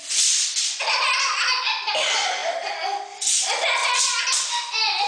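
Baby laughing hard in several long bouts of belly laughter, set off by a tape measure being pulled out and let back in front of her.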